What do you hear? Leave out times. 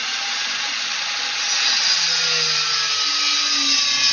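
Corded circular saw ripping lengthwise through a reclaimed Douglas fir beam, its motor pitch sagging and recovering under load, with a few short breaks in the cut.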